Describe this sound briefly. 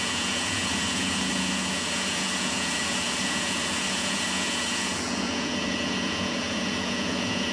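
Pressure washer running steadily, its pump motor humming under the hiss of the jet as it rinses wheel cleaner off an alloy wheel and tyre.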